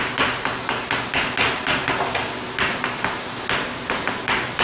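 Chalk writing on a blackboard: a faint, quick series of short taps and scratches, about four a second, as each stroke of the characters goes on.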